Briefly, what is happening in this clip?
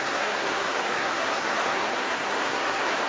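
A small waterfall, a thin curtain of water falling onto rocks and splashing into a shallow pool, making a steady, even rush of water that does not change.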